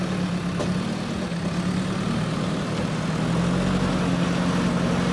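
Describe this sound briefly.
JCB 3DX backhoe loader's diesel engine running under load as the machine grades soil with its front bucket. The engine note is steady for long stretches.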